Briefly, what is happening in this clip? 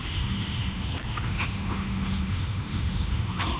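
Birds chirping continuously.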